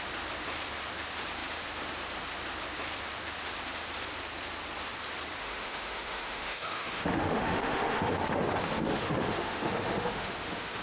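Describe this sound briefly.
Steady rain falling.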